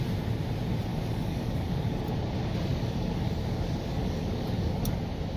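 Steady low rumble of a car on the move, heard from inside the cabin: engine and road noise with no changes in pace.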